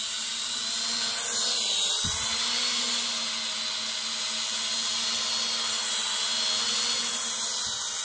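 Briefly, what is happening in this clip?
Small quadcopter drone hovering overhead, its propellers giving a steady high whine.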